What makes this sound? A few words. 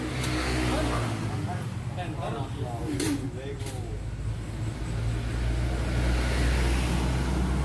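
engine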